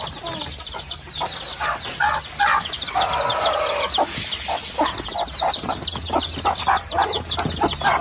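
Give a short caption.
Bantam chickens clucking, with several drawn-out calls standing out above the clucks, over a busy high chittering.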